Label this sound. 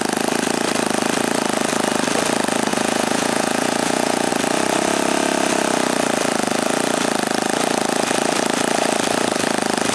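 model airplane engine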